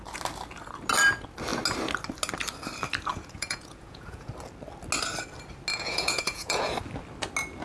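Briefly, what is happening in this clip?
Close-up eating sounds: chewing and crunching of food, with metal chopsticks and a spoon clinking sharply against a stainless steel rice bowl and dishes many times.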